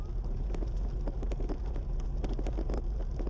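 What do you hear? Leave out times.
Wind buffeting the microphone of a moving bicycle, over the steady crunch of tyres on a crushed-limestone trail, with many small rattling clicks.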